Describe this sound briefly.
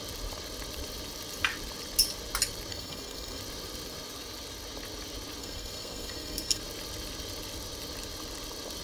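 A pot of seafood broth boiling hard, a steady bubbling hiss. A few light clinks of chopsticks and a spoon against a small ceramic bowl are heard, as chili seasoning is mixed and spooned in.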